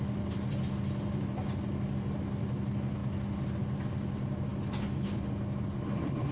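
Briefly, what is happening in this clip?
Caterpillar C13 diesel engine of a 2009 NABI 416.15 transit bus, heard from inside the bus, running with a steady drone.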